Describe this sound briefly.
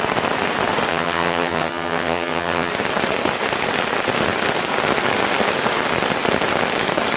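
Rain falling in a steady hiss.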